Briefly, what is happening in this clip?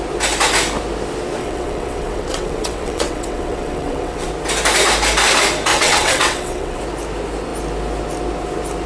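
Tailor's scissors cutting through black trouser cloth to trim the excess seam allowance, with the cloth rustling as it is handled.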